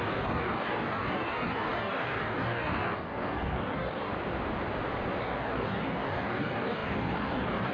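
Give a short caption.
Muddy floodwater rushing and churning in a torrent over rocks and debris, a loud steady rush of white water from a stream in flood.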